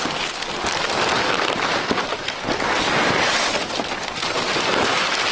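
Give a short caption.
Palm fronds rustling and crackling as they are handled and pressed onto a bamboo roof frame as thatch: a dense, continuous rustle full of small crisp snaps.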